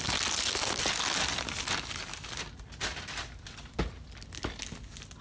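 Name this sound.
plastic packaging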